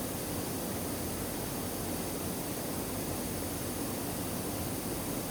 Williams Press, Maidenhead, Windsor and Maidenhead, UK - The sound of my book covers being printed
This is a longer recording of the Heidelberg Speedmaster printing 2,000 covers for my book, The KNITSONIK Stranded Colourwork Sourcebook.
October 2014